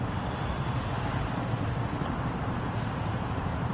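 Steady city street background noise: a constant low rumble of traffic with no single event standing out.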